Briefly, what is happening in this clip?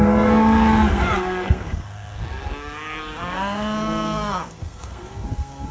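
A herd of Angus cattle mooing: a series of long calls from several animals, overlapping one another.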